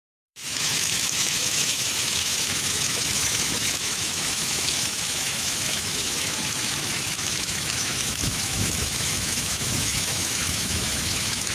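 Rain and sleet falling steadily onto a concrete courtyard, a dense even hiss of countless small impacts. The sound cuts in abruptly about half a second in.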